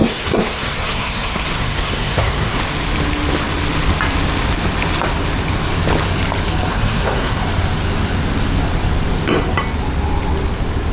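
Carrot and potato chunks sizzling steadily as they fry in hot oil in a nonstick wok, with scattered clicks of a spatula stirring them, the loudest near the end.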